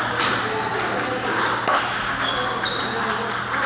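Table tennis balls clicking off paddles and tables in a busy hall, a light click every so often, with one sharp, louder knock with a short ring about two seconds in. Indistinct voices and a steady low hum run underneath.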